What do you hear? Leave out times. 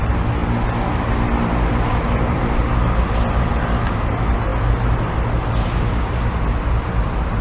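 Steady outdoor city ambience dominated by a low, even rumble of traffic, with no distinct events.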